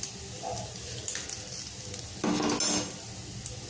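Whole spices crackling faintly in hot oil in an aluminium kadai. About two and a half seconds in, a spatula scrapes and clatters against the metal pan for about half a second with a brief ring; this is the loudest sound.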